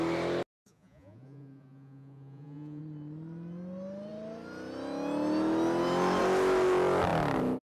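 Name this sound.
car engine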